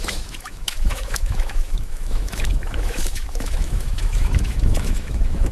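Wind buffeting the microphone in a steady low rumble, with scattered sharp taps and clicks.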